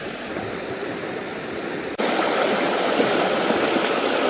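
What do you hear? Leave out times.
Flowing river water.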